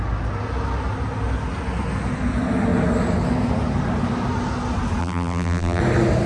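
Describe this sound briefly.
Road traffic going by.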